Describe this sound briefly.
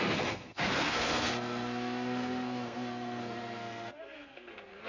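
Motor vehicle engines running and revving.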